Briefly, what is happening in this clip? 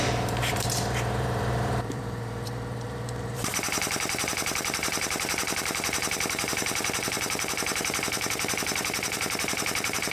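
Air-over-hydraulic jack's air-driven pump chattering rapidly as it drives the ram of a homemade tube bender through a bend in annealed 6061 aluminium tubing.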